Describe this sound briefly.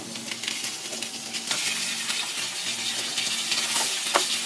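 Minced garlic and dried chillies frying in oil in a small hammered aluminium pan, a steady sizzle, with a wooden stick knocking and scraping against the pan now and then.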